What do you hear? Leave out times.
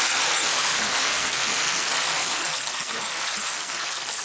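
Steady hiss like static or white noise.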